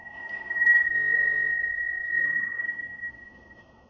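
A single high, steady whistling tone of PA microphone feedback swells up over about a second, holds, and fades away shortly before the end, with a couple of faint clicks as it begins.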